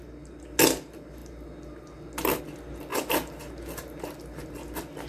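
Carton of cream being squeezed out into a metal saucepan of stroganoff, with a few sharp clinks against the pan about a second in and again near the middle, then lighter taps.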